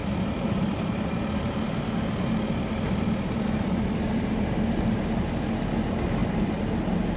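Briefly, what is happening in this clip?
Steady engine hum and road noise of a motor vehicle cruising at constant speed on a paved road.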